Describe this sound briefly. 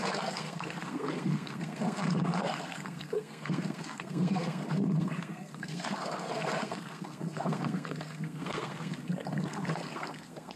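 Double-bladed kayak paddle strokes.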